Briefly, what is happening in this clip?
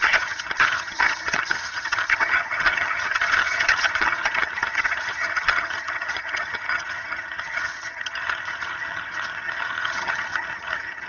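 Mountain bike riding over a dirt and leaf-covered singletrack: steady rolling and wind noise with frequent rattles and sharp knocks as the bike hits bumps and roots.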